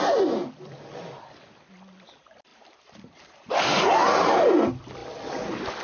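A young humpback whale blowing twice at the surface. Each blow is a loud, forceful exhale about a second long, with a wheezy tone that rises and then falls. The first comes right at the start and the second about four seconds in.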